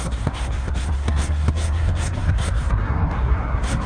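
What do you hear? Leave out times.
Hand barrel pump inflating an inflatable canoe.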